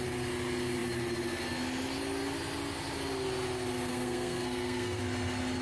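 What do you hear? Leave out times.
Hoover Supremacy canister vacuum cleaner running, its powered nozzle working over carpet.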